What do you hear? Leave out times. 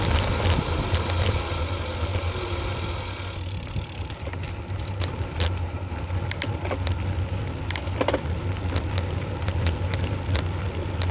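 Wind rushing over an action camera's microphone, with tyre rumble and rattling clicks from a road bike rolling fast down a rough lane.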